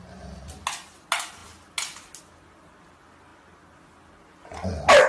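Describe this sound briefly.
Golden retriever at a mirror.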